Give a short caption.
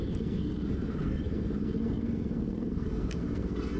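Motorcycle engine running steadily while riding, with dense road and wind noise.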